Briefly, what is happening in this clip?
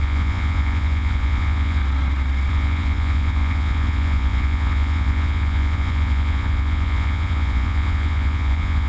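Yak-52's Vedeneyev M-14P nine-cylinder radial engine and propeller droning steadily in cruise flight, heard inside the cockpit. A deep, even hum dominates, with a hiss of airflow over it. Nothing changes throughout.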